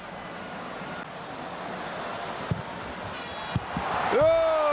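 Football stadium crowd noise swelling steadily louder, with a couple of short thumps past the middle. Near the end a man's long, slowly falling exclamation rises over the crowd.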